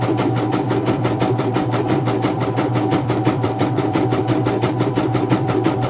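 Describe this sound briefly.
CNY portable computerized embroidery machine stitching a design, the needle mechanism running with a fast, even rhythm as the embroidery unit moves the hoop.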